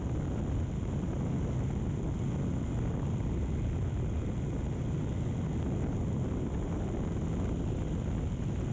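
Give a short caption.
Light propeller aircraft in flight: a steady drone of engine, propeller and rushing air at an unchanging level.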